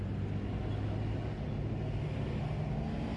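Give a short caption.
Road traffic: motorcycle and truck engines running with a steady low hum.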